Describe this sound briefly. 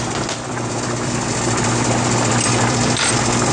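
A fork poking through baked salmon fillets.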